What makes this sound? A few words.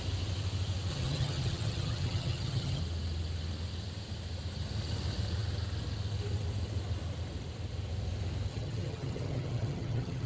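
freight train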